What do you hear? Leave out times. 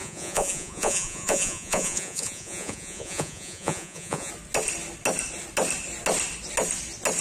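A wide wood chisel being struck repeatedly to chop a notch into a hardwood beam.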